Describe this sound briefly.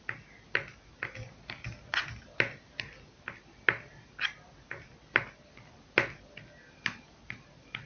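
Kitchen knife chopping hard-boiled eggs on a cutting board.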